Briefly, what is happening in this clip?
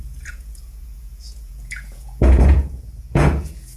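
Work handling on a wooden workbench: about five knocks and clunks of objects being set down or tapped.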